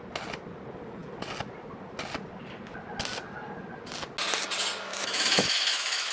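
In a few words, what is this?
arc welder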